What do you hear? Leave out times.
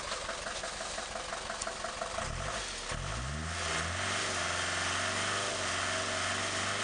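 Non-turbo diesel engine of a Ford Transit van, fitted with an on-demand hydrogen system, idling.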